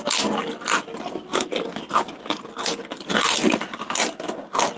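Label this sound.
chewing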